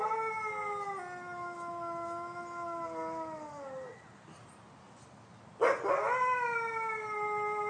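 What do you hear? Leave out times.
A wolf howling.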